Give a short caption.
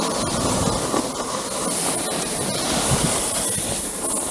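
Snowboard sliding and carving over packed snow, a continuous scraping hiss.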